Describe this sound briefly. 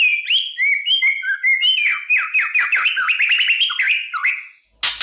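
White-rumped shama singing.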